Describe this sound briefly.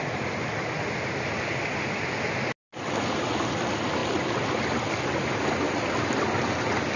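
Shallow stream water running steadily over and between rocks, an even rushing babble.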